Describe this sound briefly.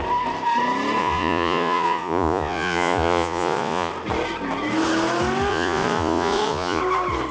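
A car spinning donuts: its engine revs up and down over and over under a steady high tyre squeal.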